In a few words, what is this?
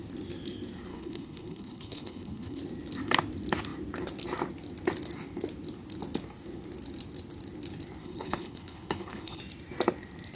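footsteps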